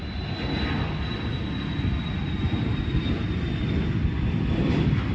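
Dassault Falcon 900 trijet's turbofan engines during its landing roll: a steady deep rumble with a thin high whine that slowly falls in pitch.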